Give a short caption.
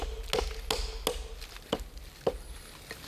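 Small hatchet chopping and shaving a thin branch on a wooden stump chopping block to carve a tent peg.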